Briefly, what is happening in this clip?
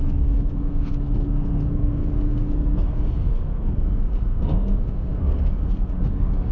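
Steady low rumble of a car driving, heard from inside the cabin, with the windshield wipers sweeping intermittently across the nearly dry glass.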